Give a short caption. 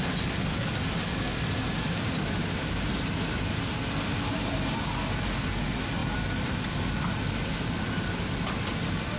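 Running noise of a passenger train heard from on board: a steady low rumble under a haze of noise.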